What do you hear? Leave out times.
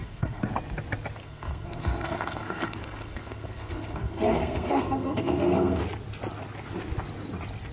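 A few sharp knocks and clatters.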